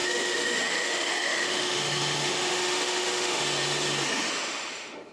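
Electric blender with a press-down motor head running steadily, blending mango, spices and canned tomatoes into a sauce. A little over four seconds in the motor is released and winds down, fading out over about a second.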